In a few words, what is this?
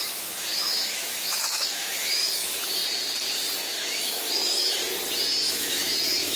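insects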